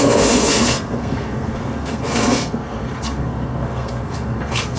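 A person slurping noodles from budae jjigae (army stew) out of a bowl: one long, loud slurp in the first second and a shorter one about two seconds in, followed by a few faint mouth or bowl clicks.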